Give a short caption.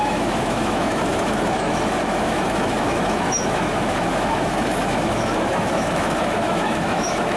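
1977 Caterpillar D8K crawler dozer's six-cylinder diesel engine running steadily, a loud even drone that stays unchanged throughout.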